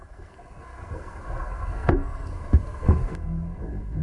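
Underwater sound picked up by a diver's camera at the sea bottom: a low rumble with a few dull knocks about two and three seconds in, then a steady low drone near the end.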